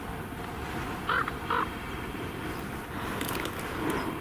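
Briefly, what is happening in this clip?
A crow calling in flight.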